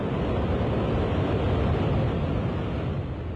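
Loud, continuous low rumbling roar of a high-rise building collapsing, heard from a distance, starting to fade near the end.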